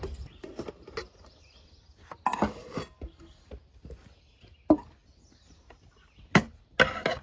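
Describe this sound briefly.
Woods nesting camp cookware pots and lids clinking and knocking as they are lifted apart and set down on a table.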